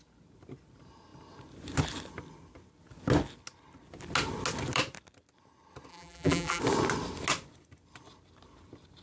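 Sharp plastic clicks and snaps from a power bank's plastic case being pried open along its seam with a thin metal pry tool: single clicks about one and a half and three seconds in, then two quick runs of several clicks.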